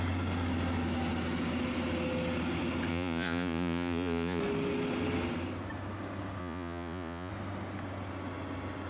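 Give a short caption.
Komatsu PC200 hydraulic excavator's diesel engine running steadily while digging, its level stepping up and down as the hydraulic load changes.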